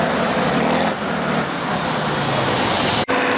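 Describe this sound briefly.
Heavy trial trucks' diesel engines running hard under load.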